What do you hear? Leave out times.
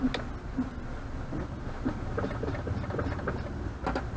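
Steady low road and engine rumble inside a moving car's cabin, with scattered light clicks and ticks at uneven intervals.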